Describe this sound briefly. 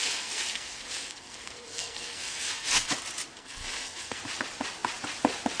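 Dry fallen leaves rustling and crunching in irregular bursts as a Siberian husky puppy bounds and dives through a leaf pile.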